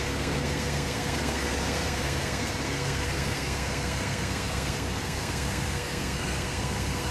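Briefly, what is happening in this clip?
Electric boat lift running as it lowers a sailboat into the water.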